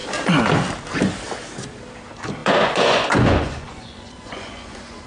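A car door pushed shut with a heavy thunk about two and a half seconds in, after a couple of lighter handling knocks.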